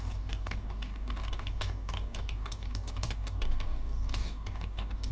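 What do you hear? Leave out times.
Typing on a computer keyboard: irregular runs of keystroke clicks.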